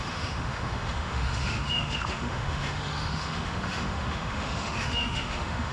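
Birds calling with many short, high chirps and squeaky notes, one after another, over a steady low rumble.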